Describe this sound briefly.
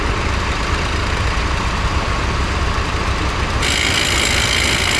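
Vintage tractor engine running steadily as it pulls a mounted plough through the soil.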